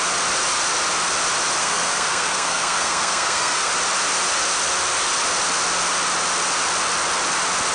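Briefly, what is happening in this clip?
Steady rushing noise of air and the electric motor driving the propeller of a Multiplex Parkmaster 3D foam plane in flight, picked up by its onboard FPV camera.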